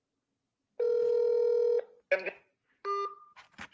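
Telephone ringback tone heard over a phone's speaker: one steady ring lasting about a second. It is followed by short clipped sounds on the line as the call is answered.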